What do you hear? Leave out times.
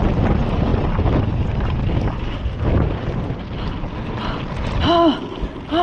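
Mountain-bike ride at speed on a gravel dirt trail: wind buffeting the microphone and tyre rumble, starting suddenly.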